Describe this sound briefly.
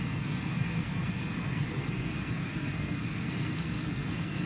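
Laser engraver running a fast raster engraving job: the head scans rapidly back and forth with a dense whirring buzz over a steady fan hum.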